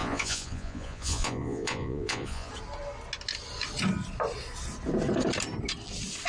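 Scattered sharp metallic clicks and knocks with scraping, as a rusted water pump is worked loose by hand from an excavator's engine block.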